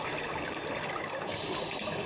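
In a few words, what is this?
scuba bubbles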